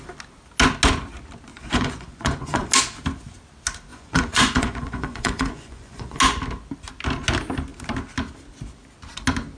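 Irregular plastic clicks and knocks from a laptop's casing and power plug being handled, with a sharp click about two and a half seconds in and the loudest one a little past halfway.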